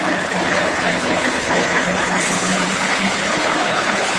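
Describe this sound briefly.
Stock semi truck's diesel engine pulling a sled at full throttle, a loud steady drone that holds one pitch.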